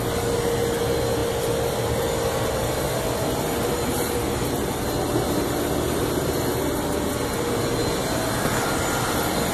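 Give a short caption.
Large rooftop air-conditioning unit running.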